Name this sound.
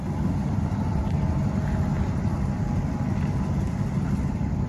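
car engine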